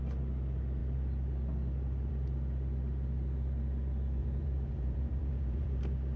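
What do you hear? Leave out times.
Kubota KX121-3 mini excavator's diesel engine running steadily under load while loading logs.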